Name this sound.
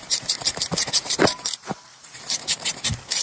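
ratchet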